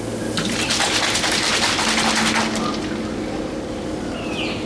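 Plastic soda-water bottle handled at its screw cap: a rapid run of small clicks and rattles lasting about two seconds, as the cap is put on the bottle of magnesium carbonate and soda water.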